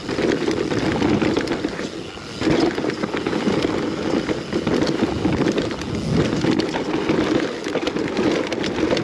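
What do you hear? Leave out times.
Mountain bike riding fast down a rough, rooty and stony enduro trail: a continuous crackle and rattle of tyres over dirt, stones and roots and of the jolting bike.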